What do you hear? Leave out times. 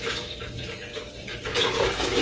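Milk pouring from a measuring cup into an empty blender jar.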